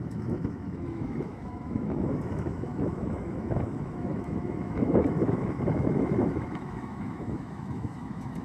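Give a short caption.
Diesel engine of a John Deere 333E compact track loader running under load while its backhoe attachment digs.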